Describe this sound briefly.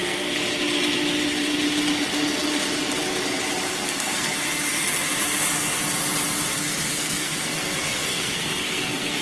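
Model railroad locomotives running past on the layout: a steady motor hum over the whir of wheels on track.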